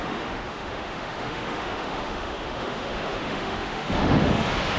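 Ocean surf washing up on a sandy beach, with wind rumbling on the microphone; the noise jumps louder about four seconds in.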